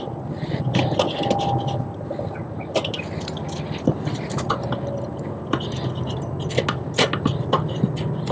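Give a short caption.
Steel tongs and a spatula clicking and scraping on a Weber kettle grill's cooking grate as a large chuck roast is turned around and slid over, with scattered sharp clicks throughout and the crackle of a chunk of smoking wood burning in the coals.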